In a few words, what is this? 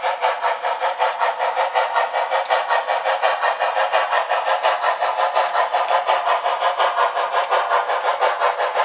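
model train sound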